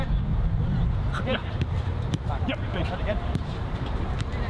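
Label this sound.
football kick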